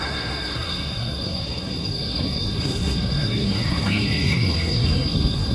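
Evening ambience of crickets chirping steadily, with a few short chirps and a low rumble that grows louder.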